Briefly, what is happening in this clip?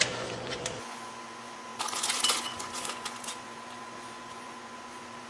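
Light metallic clicks and rattles of a wire cooling rack on a baking sheet as pieces of raw fish fillet are set down on it, in three short bursts, over a faint steady hum.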